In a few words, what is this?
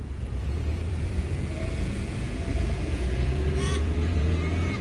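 bird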